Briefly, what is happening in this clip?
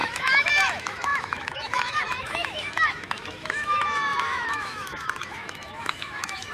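Children's high-pitched voices calling out and chattering, several overlapping at once, with no clear words.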